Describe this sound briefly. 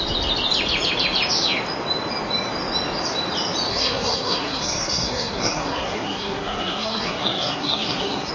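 Small songbirds twittering and trilling, high-pitched, on and off, including runs of fast repeated short notes, over a steady outdoor background hiss.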